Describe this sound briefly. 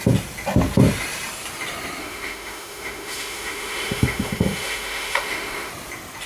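Hermle 8-day mechanical wall clock being set by hand: a few soft knocks and clicks as the minute hand is pushed round.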